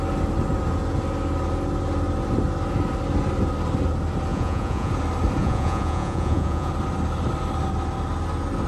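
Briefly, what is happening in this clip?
Log truck's diesel engine running steadily, heard from inside the cab as the truck rolls slowly along.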